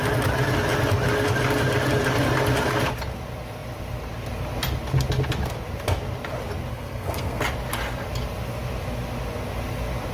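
Electric sewing machine stitching steadily, then stopping suddenly about three seconds in. A few sharp clicks follow.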